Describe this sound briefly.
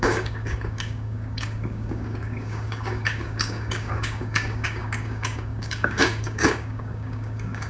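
Close-miked wet chewing, lip smacking and sucking while eating braised pork, an uneven run of sharp smacks.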